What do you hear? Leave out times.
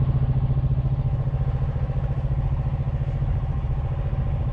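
Outboard motor of a speedboat running steadily under way, a loud, close, deep drone.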